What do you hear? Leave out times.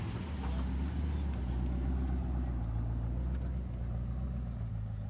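Engines of Land Rover-based off-road trial vehicles revving and running as they crawl over rough ground.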